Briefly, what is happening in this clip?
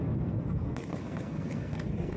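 Fireworks going off in a continuous barrage: a dense run of irregular cracks and bangs over a low rumble.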